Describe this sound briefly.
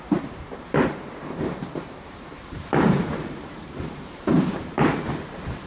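Distant consumer fireworks and firecrackers going off: about eight scattered, irregular bangs, each with a short echoing tail.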